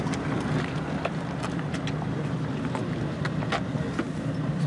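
Small motor launch's engine idling alongside the quay, a steady low rumble, with scattered light clicks and knocks.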